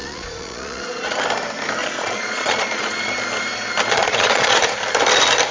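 Electric hand mixer running with its beaters in cream cheese and gelatin in a glass bowl. The motor's pitch rises as it starts up, and the sound grows louder and rougher about four seconds in.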